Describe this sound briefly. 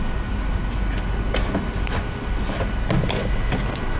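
Scattered sharp plastic clicks and taps, a dozen or so at irregular intervals, from hands handling a fischertechnik Bluetooth controller and receiver while trying to pair them.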